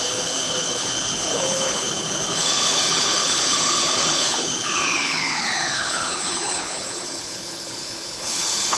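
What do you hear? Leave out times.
MTE BF4200 CNC bed mill's universal milling head indexing to a new angle: a steady mechanical whine from the machine's drives.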